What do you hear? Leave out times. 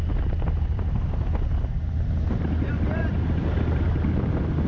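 Steady drone of a light airplane's engine and propeller heard inside the cabin, a constant low hum under a wash of wind noise as the plane climbs.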